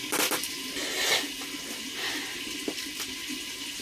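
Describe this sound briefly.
A kitchen knife clicking and scraping against a plate while meat is cut, about a dozen scattered sharp clicks and knocks.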